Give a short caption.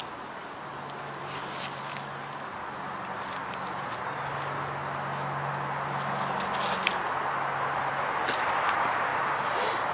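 Steady high-pitched chorus of insects, with faint rustling and a few light clicks as paracord is wrapped around a wooden bucksaw frame.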